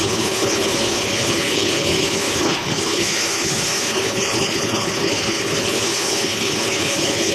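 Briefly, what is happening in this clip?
CNC gasket-cutting table running steadily as its head cuts rings in a graphite composite sheet, a dense mechanical whir with a steady hum.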